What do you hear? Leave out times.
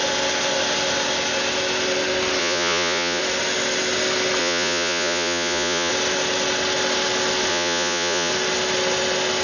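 Router spindle on a Mostly Printed CNC machine running at speed with a steady high whine while its bit cuts a groove along a curved profile in a fibreboard panel.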